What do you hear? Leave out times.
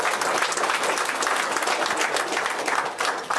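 Crowd applauding.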